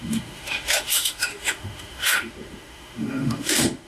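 A build tray being loaded into a Stratasys F170 3D printer: a scatter of clicks and knocks as the tray is handled into the open build chamber, with a sharp click as the printer door is shut near the end.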